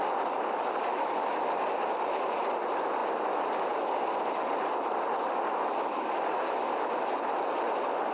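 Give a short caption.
Train in motion: a steady, even running noise that holds at the same loudness throughout, with no distinct clicks or horn.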